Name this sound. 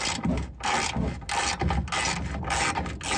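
ratchet wrench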